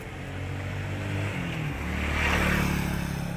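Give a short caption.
A motor vehicle passing close by.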